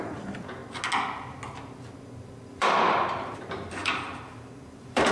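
Clips of a pickup's bed rail cap snapping loose as the cap is pried up with a screwdriver: a sharp snap at the start and a louder one about two and a half seconds in, each ringing away over a second or two, with fainter clicks between.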